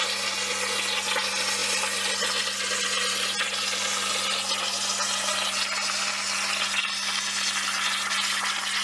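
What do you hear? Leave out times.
Plasma cutter torch on a CNC plasma table cutting sixteenth-inch sheet metal: a steady, loud hiss of the arc and air stream.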